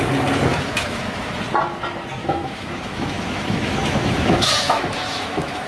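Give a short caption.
Chinese wood-peeling machinery running: the motors hum steadily under a continuous rattling clatter as logs are turned and shaved into veneer.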